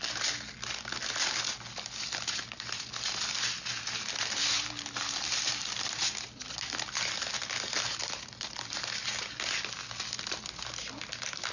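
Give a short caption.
Small plastic bags of diamond-painting drills crinkling and rustling as they are picked up, shuffled and stacked by hand, in an irregular run of crackles.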